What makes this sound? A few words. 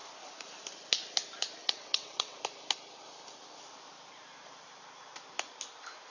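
clicks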